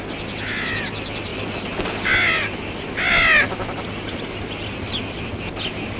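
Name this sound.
crow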